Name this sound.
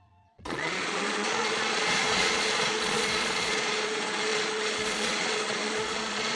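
blender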